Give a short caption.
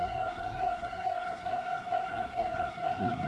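Japanese level-crossing alarm ringing steadily.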